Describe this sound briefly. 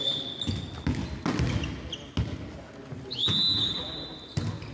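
Indoor volleyball play in a sports hall: sharp ball hits and bounces on the wooden floor, with players' voices echoing.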